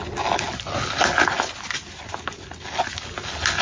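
Stir stick scraping and knocking in a clear plastic cup while metallic paste is mixed into epoxy art resin, with light crinkling and three sharp clicks.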